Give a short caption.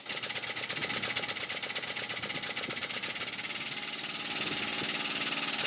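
Pneumatic-driven hydraulic boat jacks pumping under air, their air motors chattering rapidly with a loud hiss of exhausting air as the boat is raised. The sound drops out briefly a couple of times.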